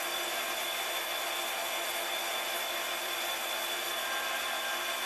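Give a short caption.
Grizzly mini lathe running steadily with an even motor whine, spinning a brass ring while sandpaper is held against it, rubbing as it polishes the ring's surface.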